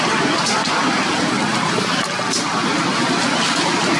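Steady outdoor background noise, with a single sharp click a little over two seconds in and a few short high chirps around it.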